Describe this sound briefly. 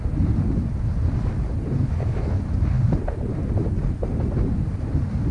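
Wind buffeting the camera microphone.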